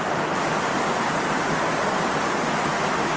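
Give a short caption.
Fast, swollen river water rushing and churning over rocks as white water: a loud, steady rush whose brighter, hissing part drops away and returns abruptly a few times.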